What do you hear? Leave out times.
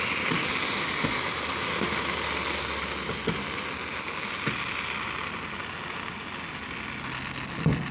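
Fireworks display: a string of sharp bangs from bursting shells over a steady hiss.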